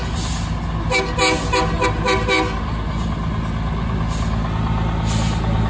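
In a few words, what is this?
truck horn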